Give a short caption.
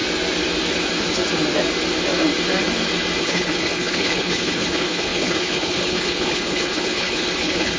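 Steady hum and hiss of medical equipment and air flow in a hospital testing room, with a low hum underneath, unchanging throughout.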